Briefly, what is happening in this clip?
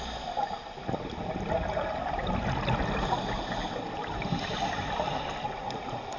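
A scuba diver's regulator breathing underwater.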